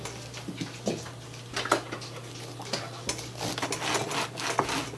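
A knife sawing through a crusty sourdough loaf on a wooden cutting board, with irregular short crunching and scraping strokes as the crust breaks. A steady low hum runs underneath.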